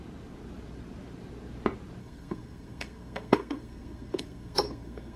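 Hard lucite purse being handled: a quick run of about eight sharp clicks and taps as fingers work its brass clasp and lift the hinged lid open, the last click the loudest with a short bright ring.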